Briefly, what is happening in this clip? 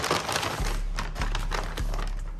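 Packaging rustling and crinkling as it is handled, with many irregular crackles.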